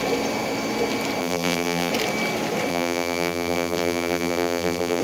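Steady hum and hiss of aquarium air pumps and filters, with a thin high-pitched whine through the middle.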